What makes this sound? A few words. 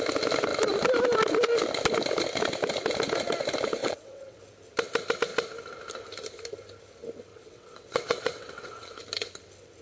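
paintball gun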